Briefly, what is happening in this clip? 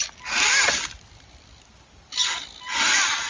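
Scale RC rock crawler's electric motor and geared drivetrain whining in short stop-start bursts as it is throttled on and off over rocks, with a thin steady high whine at times between bursts.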